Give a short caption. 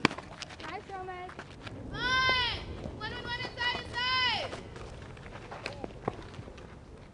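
Sharp smacks of a softball landing in a leather glove during throwing and catching drills.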